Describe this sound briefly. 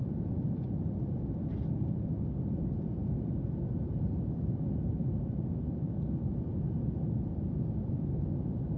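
Steady cabin noise of a Boeing 737 MAX 8 climbing after takeoff, heard from a window seat. Its CFM LEAP-1B engines and the airflow over the fuselage make an even, deep rumble that holds level throughout.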